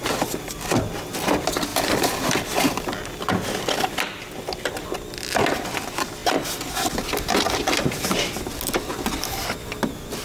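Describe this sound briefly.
Gloved hands unclipping hoses and connectors from a Volvo 850's radiator shroud: scattered clicks, taps and light rattles of plastic and metal parts.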